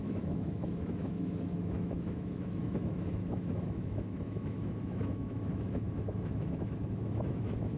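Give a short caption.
Outboard motor driving an Xpress X21 Pro bass boat across choppy water, with wind buffeting the microphone.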